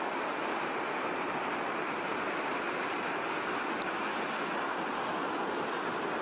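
Sea surf breaking and washing over shore rocks: a loud, steady rush of churning water.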